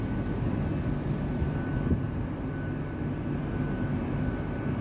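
Hitachi Class 800 bi-mode train standing at the platform with its doors open, its underfloor diesel engines running: a steady low hum with a thin high whine over it. A single sharp knock about two seconds in.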